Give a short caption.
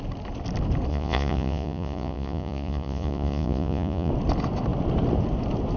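Mountain bike riding fast down a dirt singletrack: steady wind rush on the camera microphone over the rumble of tyres on loose dirt, with a few sharp rattles from the bike.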